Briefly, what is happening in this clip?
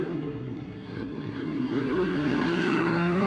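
A GMC Sierra pickup's engine revving hard through a burnout, its pitch swinging up and down again and again as the rear tyres spin.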